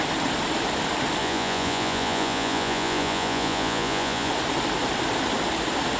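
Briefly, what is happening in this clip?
Steady rushing of a flowing stream over rocks, even and unbroken.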